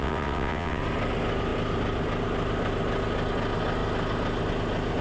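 Heavy truck's diesel engine idling steadily, heard from just behind the cab, a bit loud.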